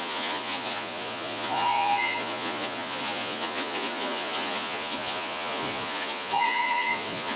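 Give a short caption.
Passenger cars of a ride-on miniature railway rolling along the track, the wheels clicking over the rails. The locomotive's whistle sounds two short blasts.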